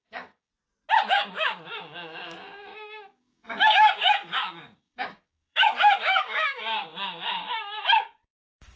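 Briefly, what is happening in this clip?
Husky-type puppy vocalising in a run of high, wavering calls, some long and drawn out like howls, others short yips, broken by brief pauses.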